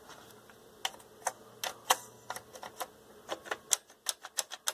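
Front-panel push-button switches on a Denon PMA-770 integrated amplifier being pressed, giving a series of sharp mechanical clicks. The clicks are spaced out at first and come quicker, several a second, in the second half.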